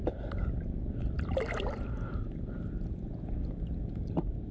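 Water lapping and gurgling over a steady low rumble, with a brief pitched sound about one and a half seconds in and a couple of faint knocks.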